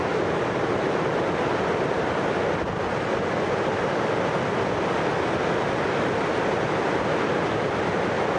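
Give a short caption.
Mountain river in high water rushing over rapids.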